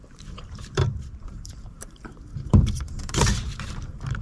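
Cutlery scraping and clicking on plastic plates and containers during a meal, with a louder thump a little under two and a half seconds in.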